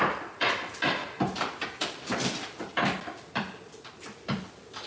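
Irregular light clicks and taps of broken ceramic tile pieces knocking against each other as they are set and pressed into a backsplash mosaic, about a dozen, thinning toward the end.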